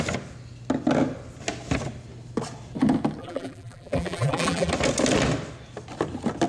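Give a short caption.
Cardboard play food boxes being handled and packed into a paper grocery bag: irregular bursts of paper rustling and light cardboard knocks and clicks.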